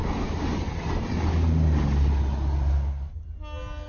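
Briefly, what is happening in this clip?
LHB passenger coaches rush past close by, with a steady rolling roar and wheels clattering over rail joints.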